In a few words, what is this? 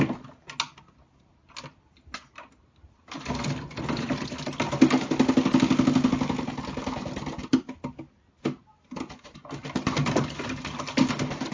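parrot bathing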